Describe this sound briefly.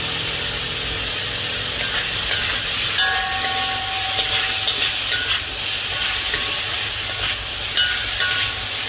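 Sliced onions and carrots sizzling in a hot wok while a metal spatula stirs them, scraping and tapping against the pan.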